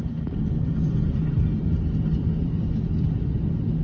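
Steady low rumble inside the cabin of a jet airliner taxiing after landing, with a constant low hum running through it.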